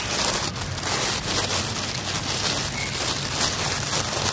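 Long-tailed macaques cracking and eating peanuts: a steady run of small dry crackles and rustling from the shells.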